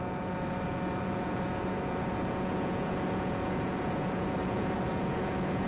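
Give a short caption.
Electric motor and propeller of a small FPV flying wing in flight, heard from its onboard camera: a loud, steady motor whine over wind rush, holding much the same pitch throughout.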